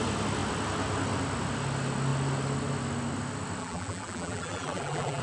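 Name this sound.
engine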